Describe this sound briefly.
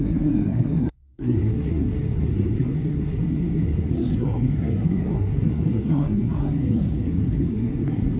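Steady airliner cabin noise during descent: a deep, even rush of engines and airflow, with faint voices in the background.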